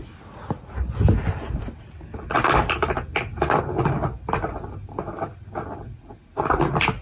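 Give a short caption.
Irregular knocks and plastic clatter from a plastic ball-track cat toy being handled and pawed.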